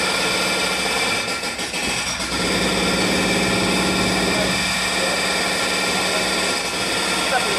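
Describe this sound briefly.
Roadworks machinery engine running steadily, a constant mechanical drone with a low hum that drops out briefly a few times.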